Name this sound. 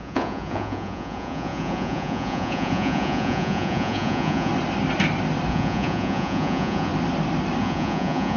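boiling tea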